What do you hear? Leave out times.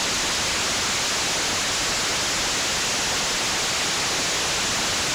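Loud, steady static hiss like white noise, even and unchanging throughout.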